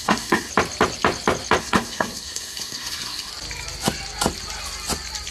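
Large knife chopping green herb stalks on a round wooden chopping block: a quick, even run of about nine chops, about four a second, then a few slower, softer chops.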